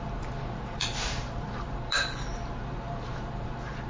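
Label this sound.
spoon and bowl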